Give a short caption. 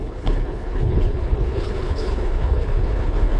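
Wind rumbling on a bicycle-mounted GoPro's microphone, together with the bike's tyres running on pavement.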